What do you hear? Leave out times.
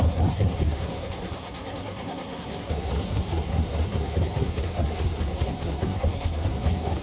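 Petit AccuTrac 360i automatic car wash heard from inside the car's cabin.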